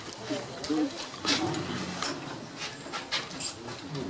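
Horse-drawn rail tram moving at a walk: irregular clicks and knocks from the car and the horse's harness, with quiet voices talking.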